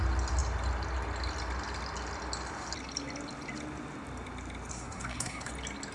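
Liquid bubbling and fizzing in a glass beaker: a watery hiss with faint fine crackles that slowly fades, cut off suddenly near the end.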